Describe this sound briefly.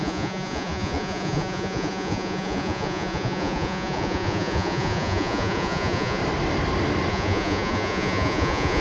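Aluminum rod breakdown (wire-drawing) machine running.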